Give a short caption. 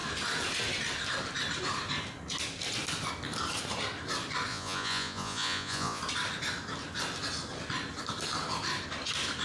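French bulldog puppy gnawing and nosing a whole watermelon.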